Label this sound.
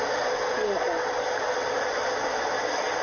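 hiss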